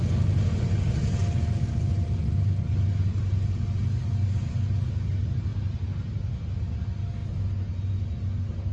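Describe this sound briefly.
Loaded coal train's hopper cars rolling past on the rails, a steady low rumble that gradually grows quieter.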